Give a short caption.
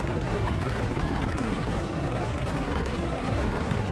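Helicopter engine and rotor noise heard from inside the passenger cabin in flight: a loud, steady roar with no change.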